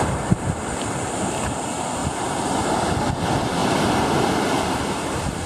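Small waves breaking and washing up on a sandy beach, with wind buffeting the microphone as a steady rush.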